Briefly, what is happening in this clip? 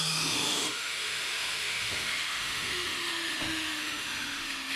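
Hand-held angle grinder sharpening a steel mower blade.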